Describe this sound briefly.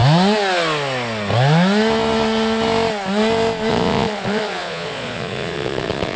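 Ported Husqvarna 365 X-Torq two-stroke chainsaw idling.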